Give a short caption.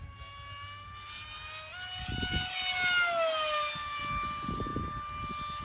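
RC plane's electric motor and pusher propeller whining in flight.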